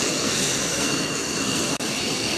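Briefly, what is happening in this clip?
Aircraft engines running on the ramp.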